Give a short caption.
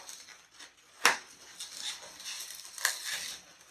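Latex modelling balloons squeaking and rubbing against each other as they are twisted and locked together by hand, with a few sharp squeaks.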